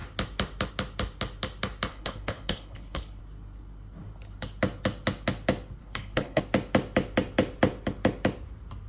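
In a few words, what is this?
toy hammer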